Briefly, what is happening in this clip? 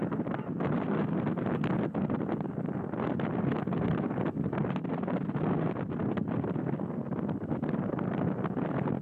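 Strong gusty wind buffeting the microphone, an uneven rumble that swells and dips throughout.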